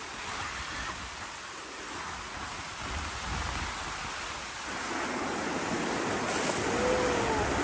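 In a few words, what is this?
rain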